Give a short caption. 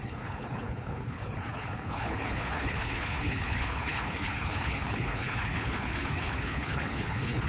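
Jet engines of a landing Boeing 737 during its rollout on the runway.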